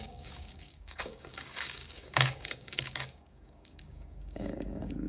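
Metal costume jewellery (bangles, chains and beads) clinking and rattling together as a hand rummages through a box of it. The clinks are busiest for the first three seconds or so, then die down.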